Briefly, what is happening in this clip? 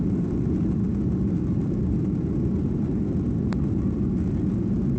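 Boeing 737-800's two CFM56-7B26 turbofan engines heard from inside the cabin over the wing, spooling up to takeoff thrust.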